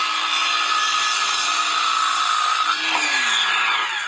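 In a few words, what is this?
circular saw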